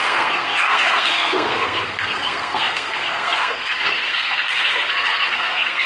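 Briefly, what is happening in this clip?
Outdoor morning ambience of many wild birds chirping and calling over a faint steady insect drone.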